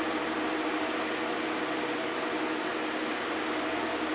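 Steady hum and whoosh of an electric fan running, with one light click near the end.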